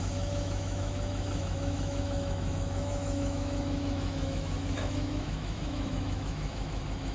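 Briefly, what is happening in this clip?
Diesel engines of heavy construction machines running steadily: a Komatsu motor grader close by and a SANY hydraulic excavator at work.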